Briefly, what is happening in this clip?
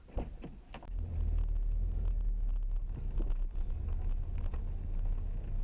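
Car driving slowly, heard from inside.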